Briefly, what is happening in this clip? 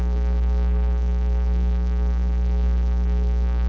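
Loud, steady electrical hum, deep with a stack of higher overtones, unchanging throughout.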